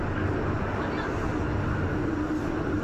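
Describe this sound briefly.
MTR M-train heard from inside the carriage as it runs through an underground station: a steady rumble of wheels on rail and running gear, with a motor tone held at one pitch.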